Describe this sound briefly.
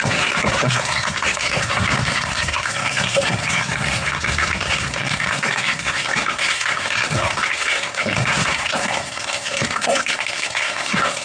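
Oysters deep-frying in a pot of hot oil: a steady sizzle with dense crackling pops.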